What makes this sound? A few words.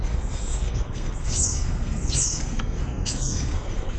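hummingbird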